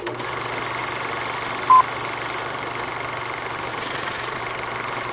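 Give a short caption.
Steady static hiss with a low hum, starting just after a click.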